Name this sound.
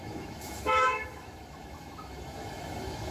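car horn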